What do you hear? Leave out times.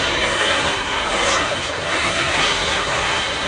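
Freight train of tank cars rolling past: the steady rumble and clatter of steel wheels on rail, with a thin high wheel squeal on the curve.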